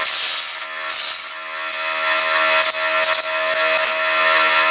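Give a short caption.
Metal clanking, knocking and scraping as a truck's metal skid plate is pushed into place and its bolts are started.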